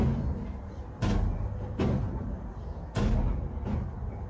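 Sheet-metal shed door knocking against its metal door jamb four times, about a second apart, each a short rattling bang with a brief ring. The door strikes the jamb before it can close, a sign of its hinges being misaligned with the jamb.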